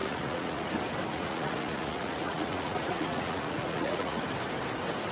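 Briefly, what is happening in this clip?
Fast-flowing muddy floodwater from a rainstorm rushing over a road: a steady, even rush of water.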